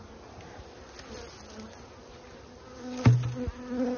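A honeybee colony buzzing in a steady hum as its hive is opened. A single loud knock comes about three seconds in.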